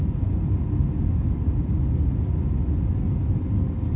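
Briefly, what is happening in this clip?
Airbus A320 cabin noise in the climb after takeoff: the jet engines and airflow make a steady low rumble with a faint steady hum, heard inside the cabin.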